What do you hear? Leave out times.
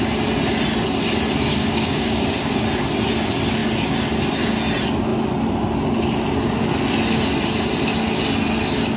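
Forge blower running steadily, a constant rush of air with a low hum, forcing air into a charcoal fire while the blade heats for hardening.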